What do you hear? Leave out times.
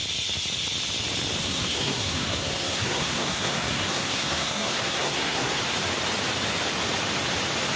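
Compressed air hissing steadily out of an Elgi air compressor's receiver tank as it is vented. The tank pressure is falling toward the pressure switch's restart point.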